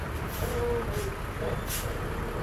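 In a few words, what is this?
dump truck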